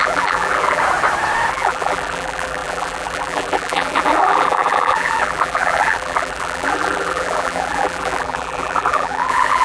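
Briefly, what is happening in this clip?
Chickens calling.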